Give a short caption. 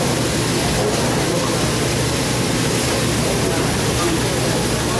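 Noodles and meat sizzling steadily on a hot flat-top griddle, an even hiss, with a murmur of voices behind it.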